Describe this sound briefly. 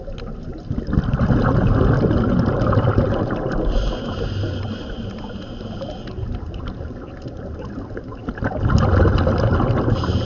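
Scuba diver breathing through a regulator underwater.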